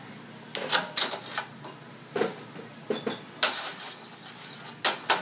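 Metal knocks and clinks from handling the portafilter at an espresso machine: a series of sharp, irregularly spaced knocks, several close together about a second in, then more every second or so.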